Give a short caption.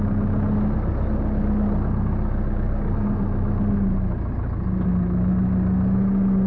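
Ursus C-360 tractor's four-cylinder diesel engine running as the tractor drives, heard from inside the cab.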